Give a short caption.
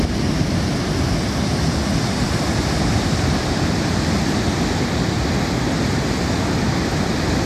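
Ocean surf breaking and washing up a beach, a steady unbroken rush of waves.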